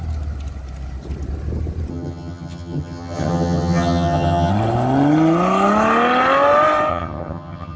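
Ferrari 812 Superfast's naturally aspirated V12 running low and steady at first, then, about three and a half seconds in, accelerating hard away, its note climbing for about three seconds before fading into the distance.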